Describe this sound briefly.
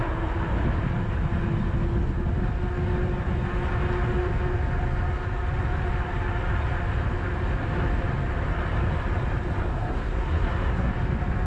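Electric bike riding along with its motor whining in a steady tone that rises slowly in pitch, over heavy wind rush on the action camera's microphone and tyre noise on asphalt.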